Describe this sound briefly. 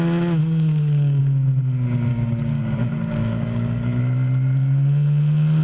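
A 125cc pit bike's single-cylinder four-stroke engine, heard from an onboard mount, revving hard on a lap.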